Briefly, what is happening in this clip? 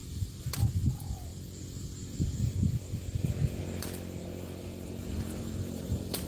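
Spotted dove cooing.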